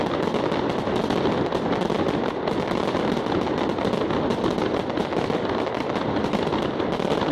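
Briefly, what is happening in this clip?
Fireworks going off without a break: a dense, continuous crackle of rapid small bangs that runs on throughout.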